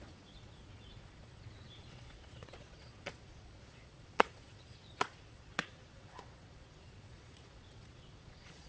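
Five short, sharp clicks or snaps spread over about three seconds, the second one much the loudest, with a few faint high chirps before them.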